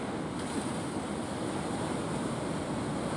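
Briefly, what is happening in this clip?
Ocean surf breaking and washing, a steady rushing that swells and eases, with wind buffeting the microphone.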